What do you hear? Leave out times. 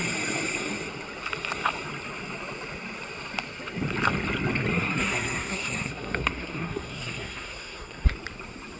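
Underwater sound through a dive camera's housing.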